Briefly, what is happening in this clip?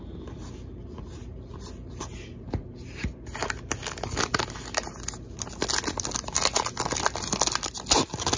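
A Panini Hometown Heroes baseball card pack wrapper being torn open and crinkled by hand.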